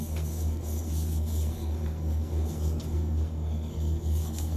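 Fingertips rubbing jojoba oil into a wooden shaving-soap bowl: a soft, uneven rubbing on wood, over a steady low hum.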